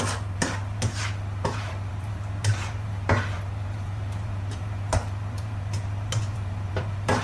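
A spatula scraping and knocking against a pan while stirring a thick mushroom-and-egg mixture: irregular clicks and scrapes, with two louder knocks, one about three and a half seconds in and one near the end. A steady low hum runs underneath.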